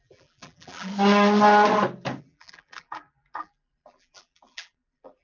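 A person's voice holds one drawn-out, level note for about a second and a half, like a long 'uhh'. It is followed by a scatter of light knocks and clicks as someone gets up and moves about the room.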